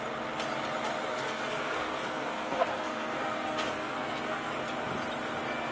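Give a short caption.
Steady running noise of heavy construction machinery.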